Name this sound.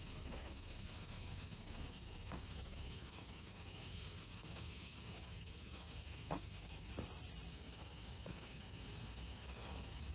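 cicada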